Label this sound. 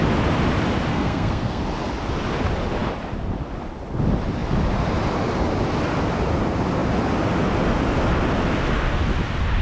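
ocean surf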